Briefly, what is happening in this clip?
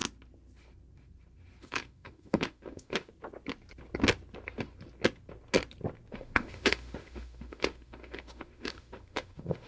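Close-up biting and chewing of a chocolate-coated ice cream bar.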